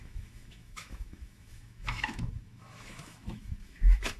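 Footsteps on a wooden parquet floor: irregular soft thumps, with a heavier thump about four seconds in.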